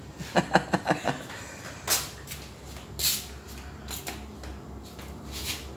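Handling noise from a phone being moved around: a quick run of light clicks and taps about half a second in, then several short rustling hisses, over a low steady hum.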